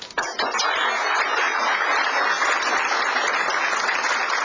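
Audience applauding: a dense, steady round of clapping that breaks out suddenly about half a second in, right after a speech ends.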